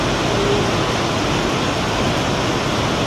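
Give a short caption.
Rain falling steadily, a continuous even hiss with no breaks.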